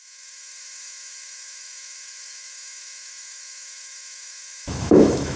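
A faint, steady, high-pitched electrical hum. About four and a half seconds in, room sound cuts in with two short, sharp sounds, the first of them loud.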